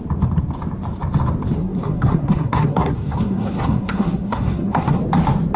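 Irregular clicks and taps, about two or three a second, with rustling of plastic sheeting and canopy fabric as a parasol finial is fitted and screwed onto the top of the frame through the canopy's centre hole.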